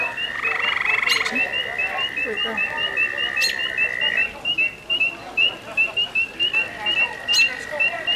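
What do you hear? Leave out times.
Frogs calling.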